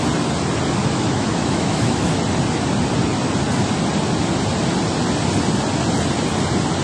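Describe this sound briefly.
Steady rush of water pouring through a dam spillway.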